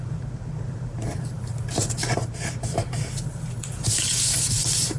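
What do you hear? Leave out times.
Paper handling: stickers being peeled and pressed onto planner pages.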